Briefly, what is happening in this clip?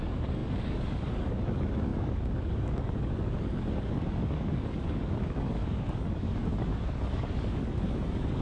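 Steady road and wind noise of a car travelling at expressway speed on a rain-wet road, with wind rumbling on the microphone.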